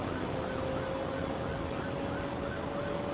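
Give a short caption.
Police car siren in a fast, repeating up-and-down yelp, heard from inside the pursuing patrol car over heavy wind and road noise at well over 100 mph.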